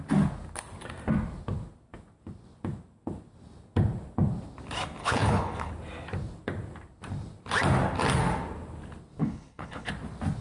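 Cordless impact driver run in two short bursts, about halfway through and again a couple of seconds later, snugging the long screws that hold a Kwikset deadbolt's interior plate. Around them are clicks and knocks of the lock hardware being handled and the deadbolt thumb turn being worked.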